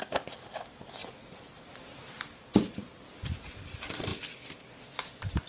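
Irregular clicks, taps and light knocks of paint bottles and painting supplies being handled and set down on a plastic-covered work table, with the loudest knock about two and a half seconds in and a few dull thuds after it.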